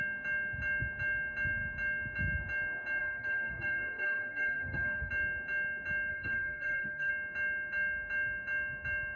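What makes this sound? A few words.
crossing bell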